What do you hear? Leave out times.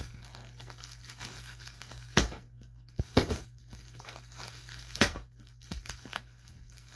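A shipping mailer is crinkled and pulled at by hand, with several sharp rips as it is torn open.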